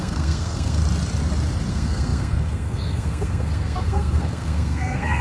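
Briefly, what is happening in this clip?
A flock of chickens clucking.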